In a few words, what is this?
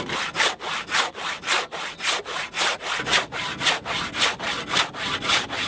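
hand saw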